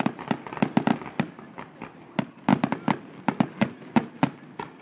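Fireworks going off in a rapid, uneven string of sharp bangs and pops, several a second.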